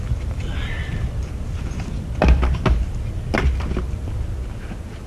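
Split firewood pieces knocking together as they are picked up and tossed aside: three sharp wooden clacks between about two and three seconds in, over a low steady rumble.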